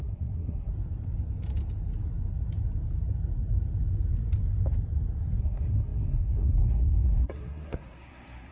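Low, steady rumble of a car moving slowly, heard from inside the cabin. About three-quarters of the way through the rumble stops suddenly, and a couple of sharp clicks follow.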